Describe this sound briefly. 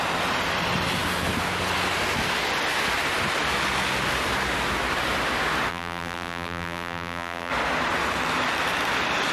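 Steady rushing of wind and passing traffic on a slushy, snow-covered street.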